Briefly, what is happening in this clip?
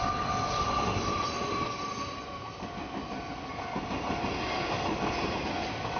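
Level-crossing warning bell ringing in a steady repeating ding-ding.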